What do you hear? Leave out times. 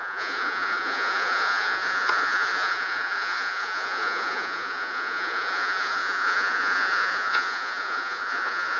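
Wind rushing over a camera carried in fast speed-wing flight, swelling and easing, with a few sharp clicks.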